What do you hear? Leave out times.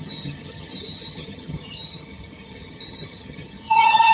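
Electric-hauled passenger train passing close by.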